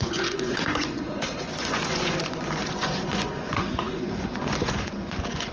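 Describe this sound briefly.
Hands flexing a clear TPU phone case and fitting it onto a smartphone: rustling plastic handling noise with sharp clicks.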